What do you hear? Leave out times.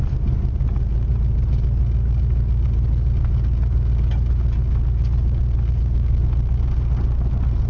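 Steady low rumble of a car's tyres and engine on a dirt road, heard from inside the cabin, with a few faint clicks.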